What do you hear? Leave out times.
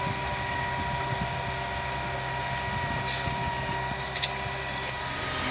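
Diesel engines of a concrete mixer truck and a concrete pump truck running steadily.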